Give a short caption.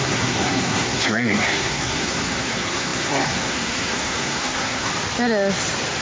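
Steady outdoor background hiss.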